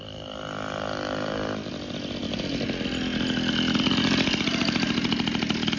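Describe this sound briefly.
Small motorcycle engine running and being revved.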